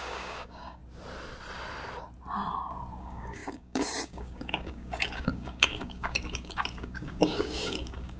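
Close-miked eating of omelet rice. A few breathy puffs of air come first, then a sharp click about three and a half seconds in, then moist chewing with many small irregular clicks.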